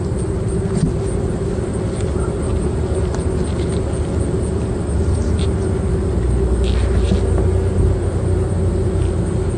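Honey bees buzzing in a steady hum over an open hive box full of frames. A single sharp knock about half a second in.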